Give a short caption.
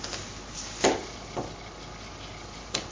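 Small plastic Littlest Pet Shop figures and a toy trophy cup being handled and set down: a few light clicks and taps.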